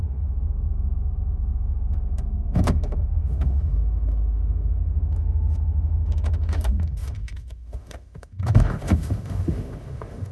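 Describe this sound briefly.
GM 5.7 L TBI V8 idling steadily at about 800 rpm, no longer stalling now that a badly corroded distributor cap and rotor have been replaced.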